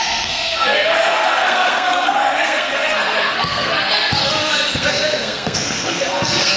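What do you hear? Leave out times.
A basketball being bounced on a hard court during a game, with short repeated knocks, amid shouting voices of players and spectators, echoing in a large sports hall.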